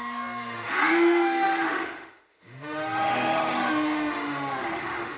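Cattle mooing: two long, loud moos with a short break about halfway through.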